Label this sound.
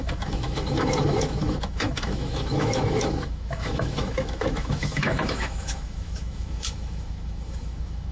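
sewing machine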